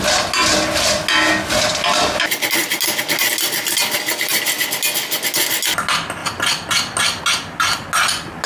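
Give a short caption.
Popcorn being stirred and tossed in a stainless steel pot with metal utensils.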